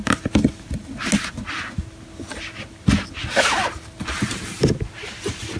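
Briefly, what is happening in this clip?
Cardboard shoe box being opened and handled: soft rustling and scraping swishes with scattered light knocks and taps.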